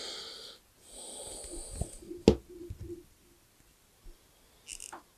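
Two breathy hisses of about a second each, then one sharp click about two and a half seconds in as pliers work on the cable's wires, followed by a few small ticks and a short hiss near the end.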